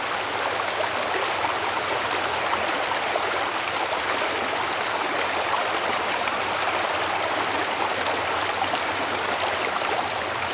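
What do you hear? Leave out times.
Rushing river rapids.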